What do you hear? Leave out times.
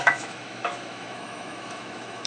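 Home-cooking handling sounds: beaten egg poured from a measuring cup into a dish, over a steady hiss.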